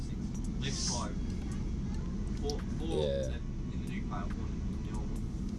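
Steady low rumble of a passenger train running, heard from inside the carriage.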